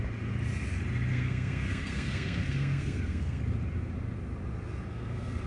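Diesel freight locomotives approaching in the distance, a steady low engine drone and rumble.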